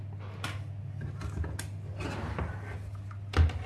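Stripped plastic laptop base being handled and turned on a wooden desk: a few light clicks and rattles, then a louder knock about three and a half seconds in.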